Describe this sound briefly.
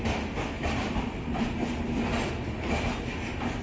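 Passenger express of LHB coaches rolling past as it departs, wheels clicking over the rail joints in quick runs of clicks over a steady rumble.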